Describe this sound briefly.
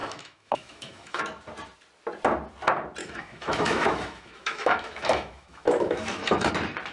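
Old wooden boards being worked with a steel pry bar and shifted: a quick run of sharp knocks of metal and wood on wood, with several stretches of clatter and scraping in between.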